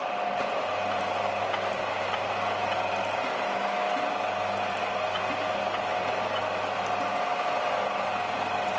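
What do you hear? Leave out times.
Dumpling-making machine running steadily, its forming mechanism clattering and whirring as dumplings come off the chute.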